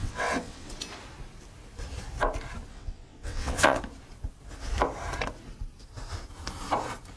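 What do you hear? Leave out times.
Chef's knife slicing a zucchini on a wooden cutting board.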